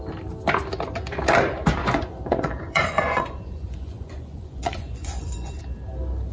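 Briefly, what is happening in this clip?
Steel geartrain parts clinking and scraping against each other and the case as the drum and planetary gear set are drawn out of a Chrysler A-904 automatic transmission.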